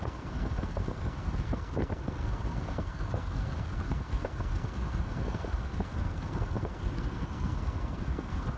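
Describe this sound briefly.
Steady road and wind noise of a moving car, a dense low rumble with scattered light clicks.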